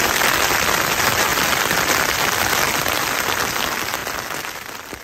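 Light rain falling, a steady even hiss that fades away to silence near the end.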